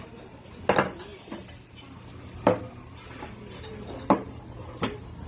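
Tableware clinking around a large steel dakgalbi pan: a metal spatula and small dishes knocking on metal, about five sharp clinks spaced a second or two apart, over a low steady hum.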